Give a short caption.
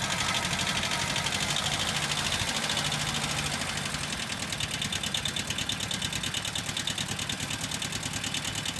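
Kubota B6000 compact tractor's small two-cylinder diesel engine running steadily as the tractor drives.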